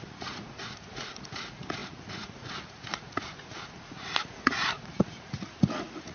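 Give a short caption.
Large knife mincing garlic on a wooden cutting board.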